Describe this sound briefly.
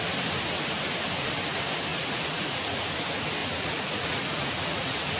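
Steady rush of flowing water, an even, unbroken hiss.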